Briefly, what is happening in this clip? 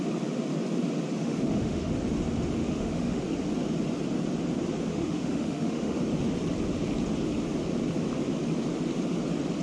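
Steady rushing of a shallow, rocky river, with a low wind rumble on the microphone that comes and goes.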